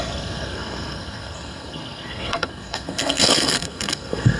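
Lead airgun pellets clinking in their metal tin as fingers pick through them. There are a few sharp clicks about halfway in, then a quick run of clinks and rattles.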